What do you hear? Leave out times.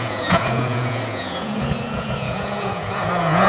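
Peugeot 205 Proto off-road rally car's engine revving hard through its gears at speed.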